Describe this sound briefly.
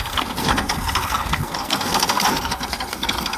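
Electric go-kart powered by a car alternator converted into a motor, whining steadily as it drives along a gravel track, with the tyres crunching over the stones.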